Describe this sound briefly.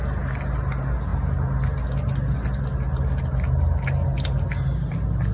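A cat eating wet food off a plate: quick wet chewing and smacking clicks that keep up throughout, over a low steady rumble.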